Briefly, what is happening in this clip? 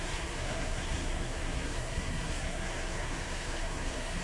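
Passenger train running along the track, heard from aboard: a steady loud rumble of wheels on rails with a steady whine over it.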